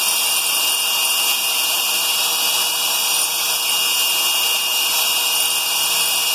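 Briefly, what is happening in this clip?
Electric drill running steadily, its 7/32-inch Bosch masonry bit boring an anchor hole into brick and cutting quickly, with a constant high whine.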